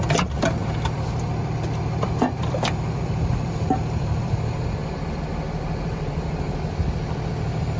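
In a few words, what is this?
hammer tapping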